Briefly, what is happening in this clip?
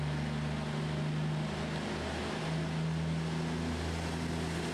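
Virgin Voyager diesel multiple unit's underfloor diesel engines running as the train pulls out and passes.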